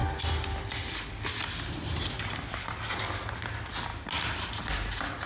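Sheet of paper being folded and creased by hand on a wooden tabletop: faint rustling with scattered sharp taps and scrapes, the sharpest a little after four seconds in.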